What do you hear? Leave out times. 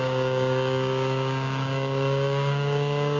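Portable fire pump engine running hard at high revs while pumping water through the attack hoses, its pitch stepping up and down a few times as the throttle is worked.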